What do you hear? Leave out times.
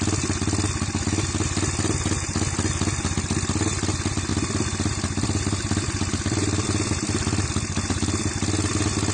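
Stomp 140 pit bike's single-cylinder four-stroke engine idling steadily.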